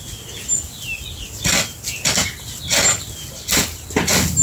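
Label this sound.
footsteps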